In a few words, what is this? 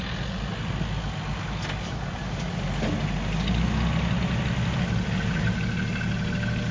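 dump truck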